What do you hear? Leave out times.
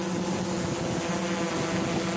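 Steady hum of a DJI S900 hexacopter's six rotors in flight, a stack of level tones with a thin high whine above.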